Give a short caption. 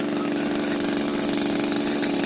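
Shindaiwa power broom's two-stroke engine running with the paddle sweeper head on grass.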